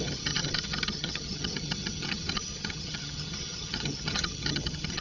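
Bicycle rattling and clicking irregularly as it jolts over a bumpy dirt track, over a low rumble of tyres on the ground.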